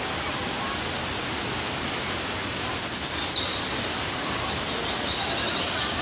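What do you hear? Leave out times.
Looking Glass Falls waterfall rushing steadily.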